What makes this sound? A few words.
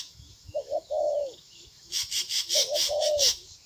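dove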